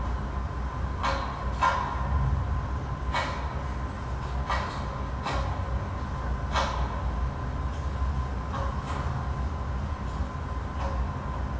Rijeka, Spirit, Field Recording Session
world listening day
July 2010